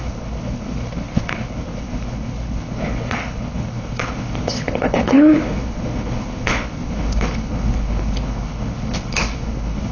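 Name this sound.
match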